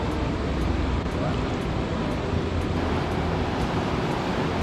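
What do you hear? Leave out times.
Steady rushing of a mountain river's whitewater rapids.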